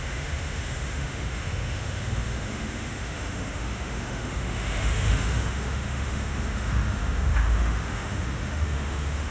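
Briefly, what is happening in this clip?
Steady rushing of floodwater gushing up out of a flooded roadside drain, over a low rumble of road traffic and wind buffeting the microphone.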